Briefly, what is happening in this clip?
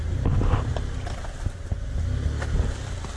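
Pickup truck engine running at low revs and rising and falling with the throttle as it crawls over a loose rocky track. Scattered knocks and scrapes come from stones under the tyres.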